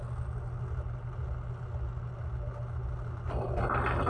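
A steady low background hum while playback is paused, with one faint, brief noise about three and a half seconds in.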